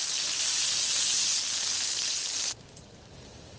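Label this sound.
cooking spray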